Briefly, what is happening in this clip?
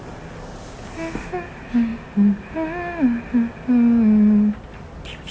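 A woman humming a short tune with her mouth closed.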